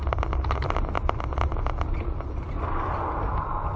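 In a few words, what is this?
vehicle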